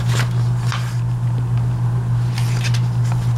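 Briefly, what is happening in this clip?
Glossy catalog pages being handled and turned, with scattered short rustles and flicks, over a steady low hum that runs throughout.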